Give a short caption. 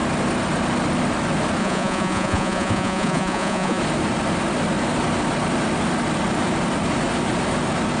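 Fire apparatus engines idling, a steady mechanical rumble broken by five brief dropouts in the sound where the footage is cut. A steady hum holds after the last dropout.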